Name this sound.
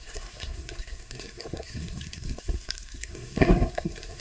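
water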